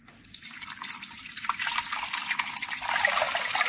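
Water poured from a plastic pitcher into a slow cooker crock over a beef roast. The splashing pour starts about half a second in and grows louder toward the end.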